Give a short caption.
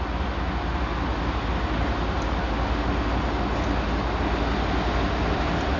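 GE diesel-electric locomotives hauling a train.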